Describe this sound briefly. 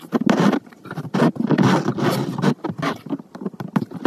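A needle and thick 12-strand embroidery floss being pulled through fabric and under stitched spokes.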